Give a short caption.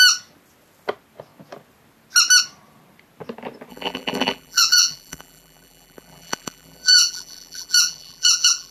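Rubber squeaky pig toy squeezed again and again, giving about fourteen short, high-pitched squeaks at irregular gaps.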